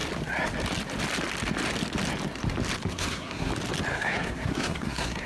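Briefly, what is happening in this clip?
A person's footsteps through dry meadow grass, with the grass and clothing rustling at each step.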